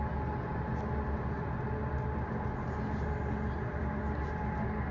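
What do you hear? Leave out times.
Inside a moving bus: a steady engine and road rumble.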